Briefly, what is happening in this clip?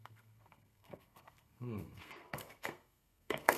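Plastic clicks and clatter as PBT keycaps are worked off a mechanical keyboard with a keycap puller, in about five short bursts.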